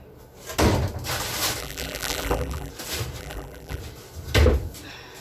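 Two sharp knocks, one about a second in and a louder one near the end, with quieter clatter and shuffling between: objects being handled and set down while someone rummages.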